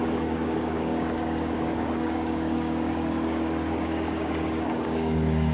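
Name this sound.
motorboat engine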